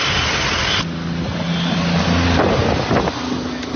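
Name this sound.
wind noise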